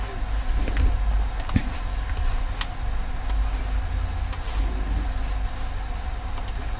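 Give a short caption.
Scattered faint clicks of a computer keyboard and mouse.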